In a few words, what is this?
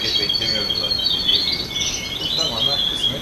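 goldfinch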